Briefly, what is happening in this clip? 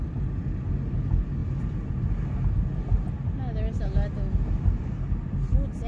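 Cabin noise of a car driving on city streets: a steady low road-and-engine rumble.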